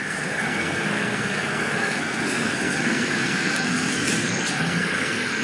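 Angle grinder running against metal, a steady high whine over a dense mechanical noise.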